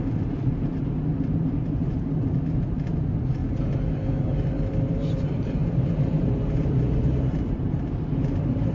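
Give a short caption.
Steady engine and road rumble heard from inside a van's cab while it is driven along at speed.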